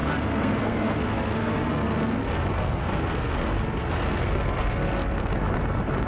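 Tour boat's engines running under way, with wind and water rushing over the microphone. A steady low engine hum gives way to a more even rush about two and a half seconds in.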